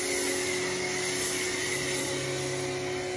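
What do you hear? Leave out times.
Plug-in electric pressure washer running with a snow foam lance spraying: a steady motor hum with a hiss of spray.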